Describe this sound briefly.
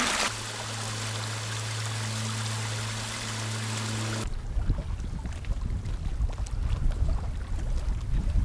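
Water of a small moorland burn rushing and trickling over rocks at the top of a waterfall.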